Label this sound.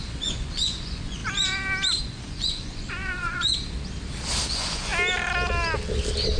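cat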